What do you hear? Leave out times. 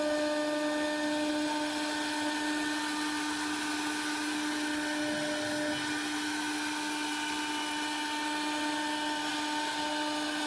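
Air-cooled 3 kW CNC router spindle running at a steady high speed, a constant whine over a hiss, as the router bit cuts into hardwood.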